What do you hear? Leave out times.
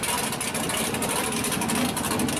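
Loud V8 engines of drag and muscle cars running in the pits, idling and blipping, one car after another.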